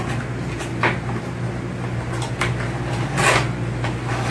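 Cardboard box of a microphone pop filter being handled and slid open: a few light taps, then a short sliding rustle about three and a half seconds in, over a steady low hum.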